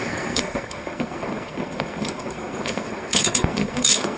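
Socket ratchet clicking as it winds down the centre bolt of a Honda lawnmower recoil starter. A couple of single clicks come first, then quick runs of clicks about three and four seconds in.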